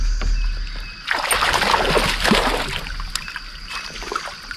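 Water splashing beside a kayak as a hooked fish is landed: a noisy splash from about a second in, lasting about a second and a half, over a steady faint rush of moving water.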